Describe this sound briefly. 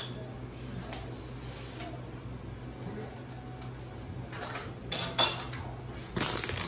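Dishes and utensils clinking and clattering as they are handled on a kitchen counter.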